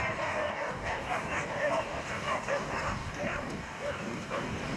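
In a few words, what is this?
dog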